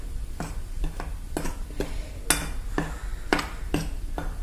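Steel spoon stirring dry flour in a glass bowl, the spoon clinking lightly against the glass at uneven intervals, about two clinks a second.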